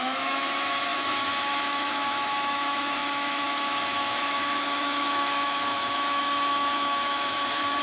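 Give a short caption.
Countertop blender's motor running steadily as it blends a banana milkshake.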